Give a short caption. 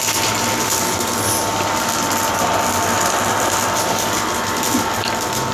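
Batter being spooned into the hot oiled wells of a paniyaram pan and sizzling faintly in the oil.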